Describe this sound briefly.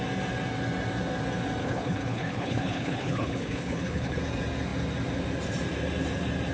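ILJIN boat loader running, with a steady machine hum and a motor whine held at one pitch.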